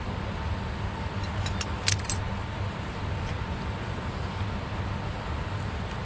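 Steady rush and low rumble of a flowing river, with a brief cluster of light, sharp clicks about one and a half seconds in as fishing gear is handled.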